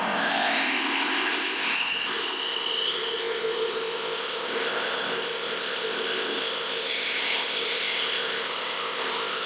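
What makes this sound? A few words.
vacuum cleaner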